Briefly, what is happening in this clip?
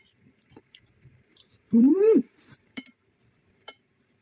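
Metal spoon clinking and scraping against a ceramic plate, a scatter of small sharp clicks.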